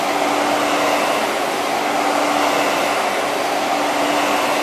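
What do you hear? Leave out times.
Hair dryer running steadily, blowing hot air to soften the double-sided tape under a phone's screen.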